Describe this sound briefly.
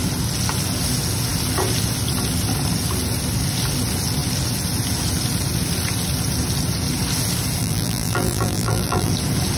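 Tadka of garlic, cumin, tomato and whole dried red chillies sizzling in hot oil in a pan, a steady frying hiss.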